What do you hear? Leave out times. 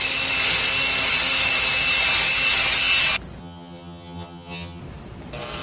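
Cordless handheld vacuum running with a steady high motor whine as it sucks leftover brake parts cleaner out of an injector bore, so the engine will not hydrolock.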